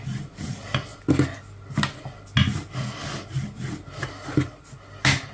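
Wooden rolling pin rolling out paratha dough on a countertop: a soft rubbing broken by several sharp wooden knocks, the loudest a little after five seconds in.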